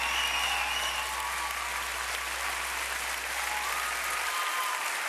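Studio audience applauding steadily. A low steady tone underneath cuts off about four and a half seconds in.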